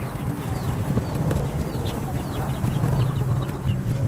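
Knife slicing tomato on a thick wooden chopping block, with a few faint taps of the blade on the wood. Birds chirp repeatedly in short falling notes over a steady low hum.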